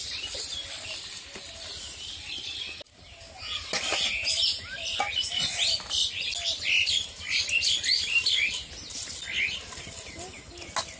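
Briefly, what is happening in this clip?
Small birds chirping and twittering almost throughout, with a few sharp clanks of steel pots and bowls being handled.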